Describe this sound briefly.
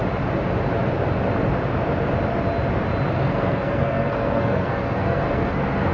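C-130 Hercules's four Allison T56 turboprop engines running steadily on the ground, propellers turning.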